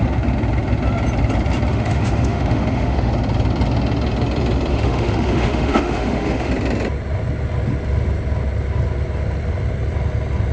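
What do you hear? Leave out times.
Diesel engines running steadily: an L&T-Komatsu PC crawler excavator at work and a Mahindra tractor idling close by. There are a few sharp knocks along the way.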